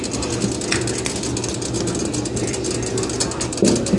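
A metal slotted spoon clinking against a stainless steel pan of thick meat sauce: a few light clicks, then one sharp knock near the end, over a steady low hum.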